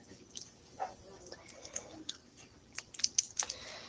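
Small plastic candy wrapper crinkling and crackling under the fingers as it is picked at to get it open, with a cluster of sharper crackles about three seconds in.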